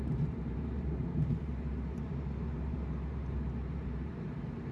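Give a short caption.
Steady low rumble of a moving Audi car, heard from inside the cabin.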